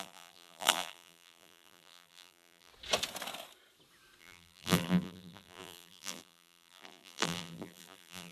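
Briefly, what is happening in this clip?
Shovels biting into dry, clumpy soil and dirt being thrown into a tractor trailer bed.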